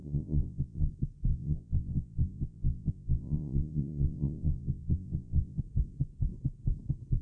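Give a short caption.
A woman's fast heartbeat heard through a Littmann acoustic stethoscope on her chest, picked up by a microphone on the tubing: a steady, rapid run of low, dull thuds that never breaks.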